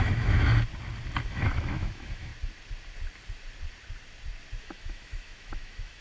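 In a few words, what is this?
wind noise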